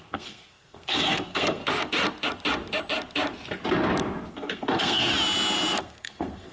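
Milwaukee Fuel cordless drill driving screws through a ribbed steel roofing sheet: a rapid rattling run of short bursts, then the motor whine drops and holds at a steady pitch for about a second, about four and a half seconds in, and starts again near the end.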